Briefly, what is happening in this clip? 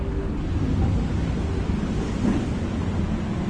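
Steady low rumble of open-air city ambience: wind on the microphone over distant traffic.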